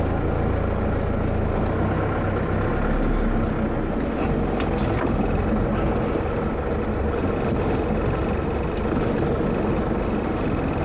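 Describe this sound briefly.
Isuzu KB 300's four-cylinder turbodiesel running at low revs while the truck creeps slowly, heard from inside the cab.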